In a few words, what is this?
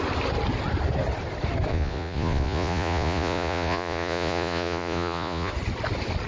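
wind and surf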